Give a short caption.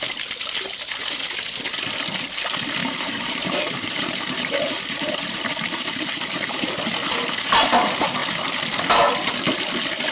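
A steady stream of water splashing into a metal wok and onto metal dishes as they are rinsed.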